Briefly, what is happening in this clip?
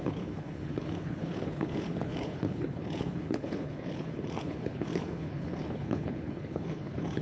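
Many firecrackers and fireworks going off at once across the city.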